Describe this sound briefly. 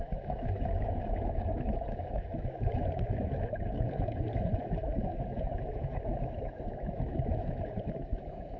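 Steady muffled underwater rushing and gurgling, picked up by a camera submerged in water.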